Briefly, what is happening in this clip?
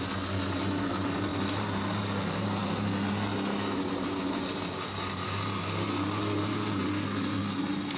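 Model Class 47 diesel locomotive running at slow speed: the steady whirr and hum of its electric motor and wheels on the track, running smoothly.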